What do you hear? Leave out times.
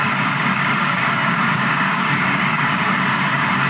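P-SB7 ghost box radio sweeping down the FM band, putting out a steady hiss of static through its small speaker.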